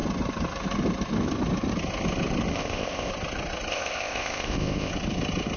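Farm tractor's diesel engine running steadily as the tractor drives through the field powering a PTO-driven boom sprayer.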